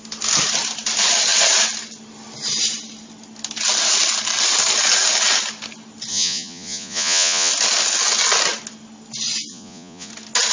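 Handfuls of coarse rock salt being scooped from a wooden bowl and scattered into a plastic tub to make a salt bed. The grains rattle and crunch in repeated bursts of a second or two each.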